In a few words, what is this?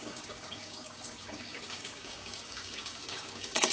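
water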